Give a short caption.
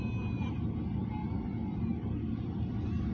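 Steady low rumble of a Boeing 777's jet engines and airframe, heard from inside the passenger cabin as the airliner rolls along the ground.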